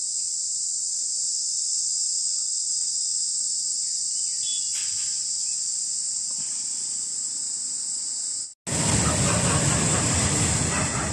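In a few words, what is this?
insects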